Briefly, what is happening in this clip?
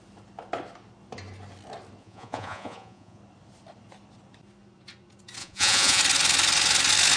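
Ryobi 1/4-inch cordless impact driver running in several short bursts as it backs out the valve-cover bolts of a Briggs & Stratton OHV engine.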